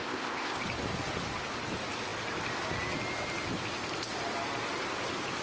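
A steady, even hiss of water over a flooded street. A faint short whistle comes about three seconds in, and a single click a little after four seconds.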